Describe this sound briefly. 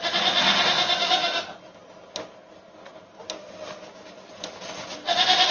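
Goat kids bleating.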